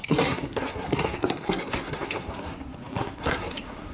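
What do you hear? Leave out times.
Cardboard toy box being handled and opened, with scattered scrapes and clicks.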